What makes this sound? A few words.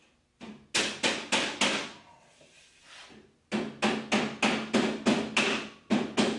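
mallet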